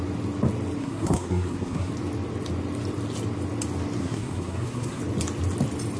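A hand squishing raw chicken drumsticks through a wet egg-and-spice marinade in a glass baking dish: soft wet squelching with a few faint clicks, over a steady low hum.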